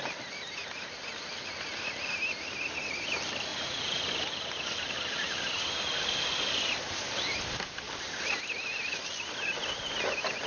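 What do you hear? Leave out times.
Scale RC crawler's electric motor and gears whining in high, wavering tones as it climbs a loose gravel slope, the pitch rising and falling with the throttle.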